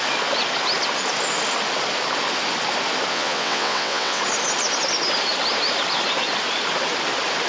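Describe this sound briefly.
Shallow rocky stream rushing steadily over stones and small rapids.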